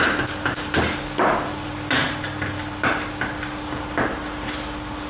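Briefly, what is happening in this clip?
Short scraping strokes of a small hand tool rubbed over a freshly glued printed sheet, pressing it flat along a seam.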